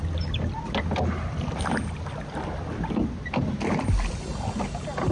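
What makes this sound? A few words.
rowboat oars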